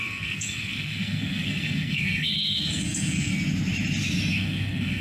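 A small songbird calling with a few short, high chirping notes over a low, steady outdoor rumble.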